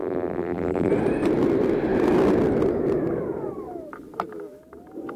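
Rushing wind from the paraglider's flight buffeting the action camera's microphone, swelling loud in the first half, easing about four seconds in, then building again. A faint whistle glides up in pitch and back down through it.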